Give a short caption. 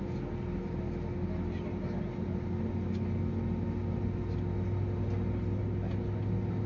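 Airbus A321's IAE V2500 engines running at low ground thrust, heard from inside the cabin over the wing: a steady drone with a constant hum.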